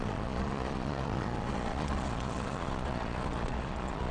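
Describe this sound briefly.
Road traffic noise.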